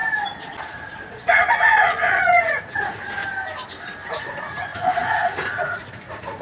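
Roosters crowing, several crows one after another; the loudest comes about one and a half seconds in and lasts about a second.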